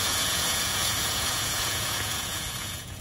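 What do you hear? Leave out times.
The last few burning fireworks lances hissing steadily.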